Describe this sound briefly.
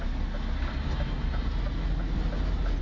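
Scania XT G440 truck's diesel engine running under way, heard inside the cab as a loud, steady low rumble.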